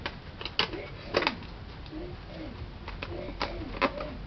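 Light, irregular clicks and taps of Blu-ray discs being handled in a clear plastic case, with a couple of louder clicks as a disc is worked off its hub.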